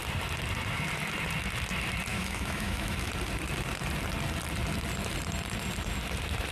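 Rain falling, with scattered drops ticking sharply, over a steady low rumble.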